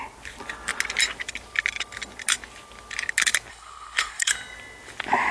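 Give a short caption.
Small metal hand tools clinking and tapping against a steel bolt with a Torx bit wedged in its head, in a run of sharp, irregular metallic clicks.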